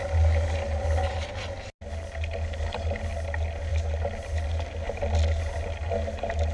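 Mountain bike rolling along tarmac, heard from a camera on the handlebars: steady low wind-and-road rumble with tyre hum and faint rattles. The sound cuts out briefly about one and a half seconds in.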